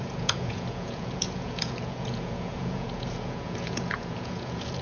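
Utensil stirring wet cooked noodles in a crock pot: soft wet squishing with a few scattered faint clicks, over a steady low hum.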